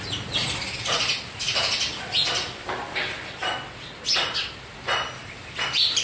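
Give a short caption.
House sparrows chirping: many short, high chirps in quick clusters.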